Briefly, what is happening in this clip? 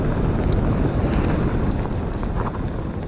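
Mountain bike riding fast down a forest dirt trail: a steady rush of tyre and wind noise with rattles and knocks from the bike over bumps.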